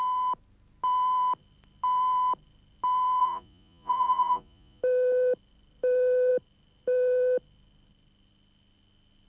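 Broadcast countdown leader beeps: steady half-second tones, one a second, five at a higher pitch followed by three at a lower pitch. After that only a faint low hum remains.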